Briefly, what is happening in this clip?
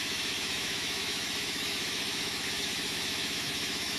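A 36-inch band sawmill running steadily while its blade rips a sengon log lengthwise.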